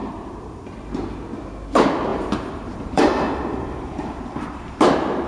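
Tennis rally: a tennis ball is struck by rackets and bounces on the court, giving sharp pops one to two seconds apart, each ringing on in the hall's echo. The loudest comes about a third of the way through.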